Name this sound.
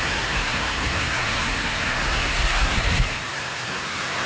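water slide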